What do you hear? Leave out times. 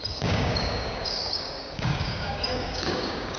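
Futsal ball being kicked and bouncing on the floor of a large, echoing sports hall, a string of sharp knocks through the play, with players calling out between them.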